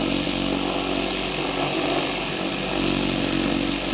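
Reciprocating saw running steadily as it cuts through a wooden board.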